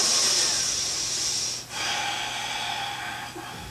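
A woman breathing audibly in a quiet room: one long breath of about two seconds, then a second, fainter breath.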